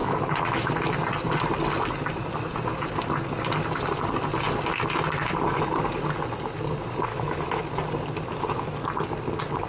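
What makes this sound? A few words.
boiling sauce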